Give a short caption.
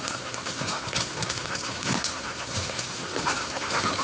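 A person and a dog walking through forest undergrowth: leaves rustling and twigs crackling underfoot.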